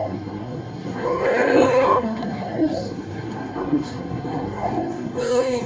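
A toddler crying in a string of short cries, loudest in a longer cry about a second in and again in a short cry near the end, while a dressing is wrapped onto the injured finger.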